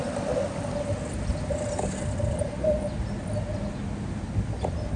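Street traffic rumble, with a steady mid-pitched whine running over it and a few faint clicks.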